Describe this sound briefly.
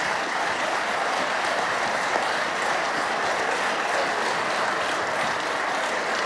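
Dense, steady applause from a large crowd of members of parliament clapping.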